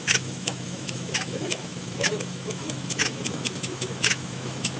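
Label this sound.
pruning shears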